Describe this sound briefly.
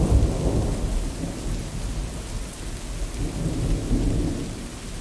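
Steady rain hissing on water and foliage.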